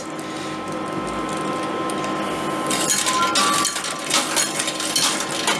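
Coin pusher machine running with a steady mechanical hum; from about two and a half seconds in, metal coins clink and clatter as they drop and are shoved across the coin bed.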